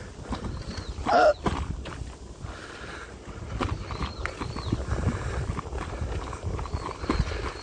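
Irregular knocks and rattles of a bicycle rolling over stone paving slabs, over a low rumble. A brief loud sound that rises in pitch comes about one and a half seconds in.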